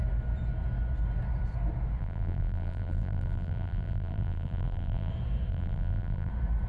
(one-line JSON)
{"title": "Yanchao, Kaoshiung - high-speed rail", "date": "2013-04-14 21:55:00", "description": "inside of the high-speed rail, Sony PCM D50 + Soundman OKM II", "latitude": "22.78", "longitude": "120.34", "altitude": "21", "timezone": "Asia/Taipei"}